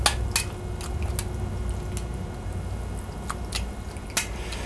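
Wet paper pulp being scooped with metal tongs into a stainless steel potato ricer, with a scattering of light clicks of metal on metal and soft wet squishing and dripping.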